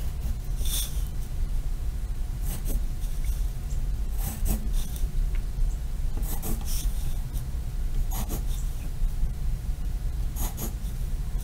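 Wooden pencil drawing along a ruler on paper: about six short strokes, a second or two apart, over a steady low hum.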